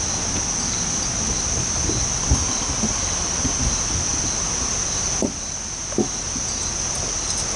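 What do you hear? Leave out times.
Steady high-pitched trill of insects.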